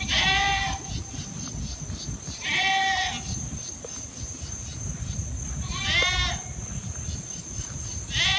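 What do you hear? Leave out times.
Goats screaming.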